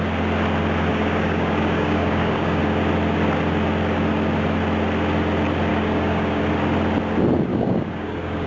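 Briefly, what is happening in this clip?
Small tiller-steered outboard motor running at a steady speed under way, a constant drone with even engine tones over a hiss of rushing air and water.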